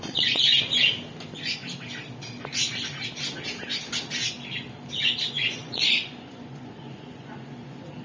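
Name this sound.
budgerigar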